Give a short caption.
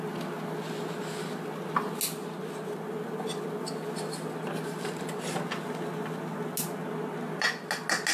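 Kitchen utensils clinking against cookware and dishes: a few scattered light clicks.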